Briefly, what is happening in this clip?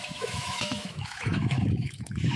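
Irregular wet splashing and sloshing as a hand scoops small live pangasius fingerlings in a wet plastic basket.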